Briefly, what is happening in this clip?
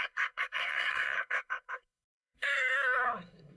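Animal calls.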